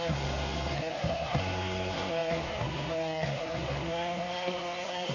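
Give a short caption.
Stihl MS 462 two-stroke chainsaw at full throttle cutting through a log, its engine pitch sagging slowly under the load of the cut.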